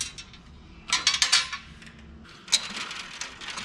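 Light metallic clinks and clicks of a small hand ratchet and loose cowling screws as fasteners are backed out: a quick run of clinks about a second in and one sharp clink near three seconds, over a low steady hum.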